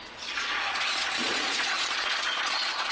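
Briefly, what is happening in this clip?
Egg sizzling and crackling as it fries in hot ghee in a nonstick pan.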